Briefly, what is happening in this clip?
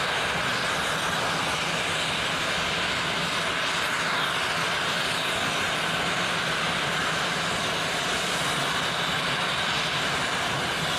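Steam locomotive letting off steam: a loud, steady hiss and roar of escaping steam that holds without a break.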